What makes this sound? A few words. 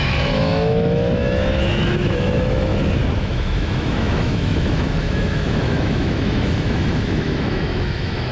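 motorcycle engine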